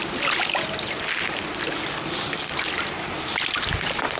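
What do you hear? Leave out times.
White call duck bathing in a small water basin, splashing and sloshing the water in repeated short bursts.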